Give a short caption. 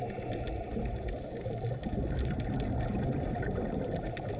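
Muffled underwater noise picked up through a GoPro's waterproof housing: a dense low rumble of scuba divers' exhaled bubbles and water movement, surging and easing.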